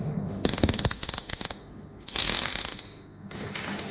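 Knife tip working at the plastic film around bars of soap: a rapid run of sharp ticks and clicks for about a second, then a short crinkly rustle of the plastic wrap.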